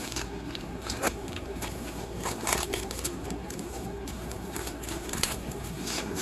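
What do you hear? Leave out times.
Plastic bubble mailer and its tape crinkling and tearing as they are pulled open by hand, in irregular crackles.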